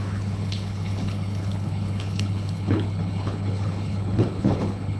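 Mini paper shredder's motor humming steadily while its cutter blades crunch up the last of a paper box, with a few sharp cracks, the loudest about three and four and a half seconds in. Near the end the shredder runs on empty.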